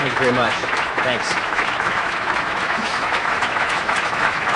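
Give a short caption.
A large audience applauding steadily, with scattered voices in the crowd.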